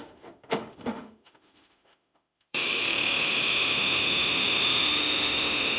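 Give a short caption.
Wilton belt grinder running and grinding a steel axe head in several passes.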